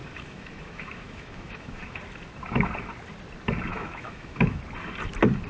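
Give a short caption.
A racing canoe being paddled at an easy pace: paddle blades pull and splash through the water and water rushes along the hull, with irregular sharp knocks and clicks.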